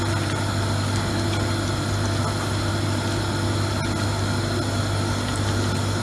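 Chapli kebab patty frying in oil on a flat iron tawa: a steady sizzle with a few faint crackles, over a steady low hum.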